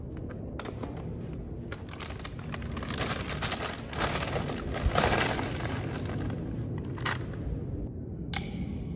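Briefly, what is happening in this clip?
Rustling and crackling close to the microphone.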